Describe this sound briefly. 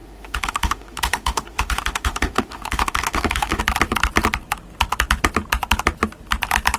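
Mechanical keyboard typing.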